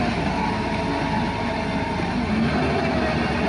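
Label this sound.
diesel engine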